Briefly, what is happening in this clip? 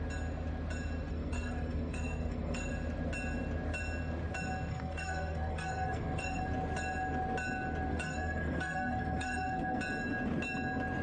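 EMD GP7 diesel locomotive running and drawing closer, its engine hum steady and getting louder.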